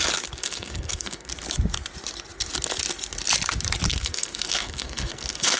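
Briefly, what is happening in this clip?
Foil wrapper of a sealed baseball-card pack being torn open and crinkled by hand: a run of irregular crackles and rips.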